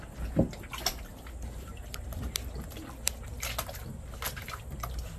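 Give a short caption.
Water splashing and sloshing in a shallow plastic kiddie pool as golden retriever puppies step and paddle in it, with scattered clicks of paws on wooden decking.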